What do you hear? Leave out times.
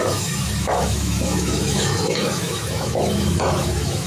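A spatula stirring and scraping thick tomato masala paste in a pressure cooker, in short irregular strokes against the pan, over a low steady hum.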